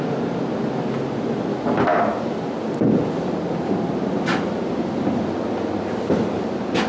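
A few sharp knocks and clicks over a steady background noise, the two loudest close together about two and three seconds in, then fainter clicks toward the end.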